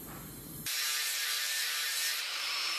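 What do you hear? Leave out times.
A hand hammer strikes a hot steel part on an anvil.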